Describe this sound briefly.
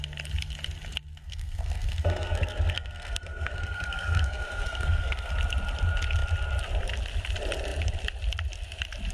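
Underwater ambience: a dense crackle of sharp clicks over a low rumble.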